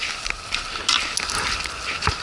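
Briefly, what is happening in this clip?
Footsteps on thin pond ice: irregular crunches and clicks.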